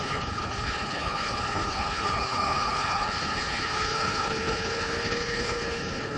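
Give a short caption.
A mini sprint race car's engine running hard at high revs, heard from inside the car.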